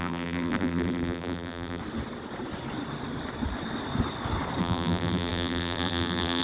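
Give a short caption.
Car traffic passing on a road: tyre and engine noise from passing cars.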